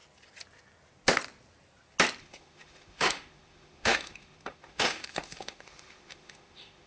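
Hammer blows on a microwave-melted Sony Ericsson phone lying on concrete paving slabs: five sharp strikes about a second apart, with a few fainter clicks around them.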